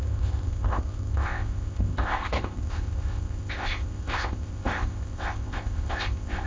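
Spoon stirring banana bread batter in a mixing bowl: a soft swishing scrape with each stroke, roughly every half second to second, over a steady low hum.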